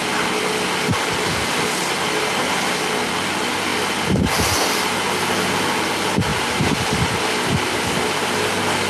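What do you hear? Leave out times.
Steady low background hum, broken by a few short, soft low thumps.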